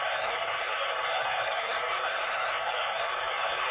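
Radio scanner's speaker playing steady narrowband-FM static from an open channel on the SR5GMN 70 cm amateur repeater (439.225 MHz), with no voice on it. It cuts off with a sharp squelch-tail burst at the very end.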